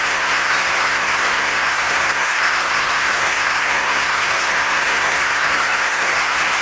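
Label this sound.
applause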